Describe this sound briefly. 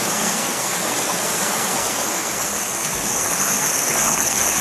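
A small mountain stream running over rocks and little cascades, a steady rush of water.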